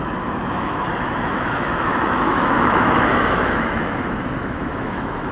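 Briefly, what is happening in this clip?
Steady traffic noise from a busy multi-lane city street.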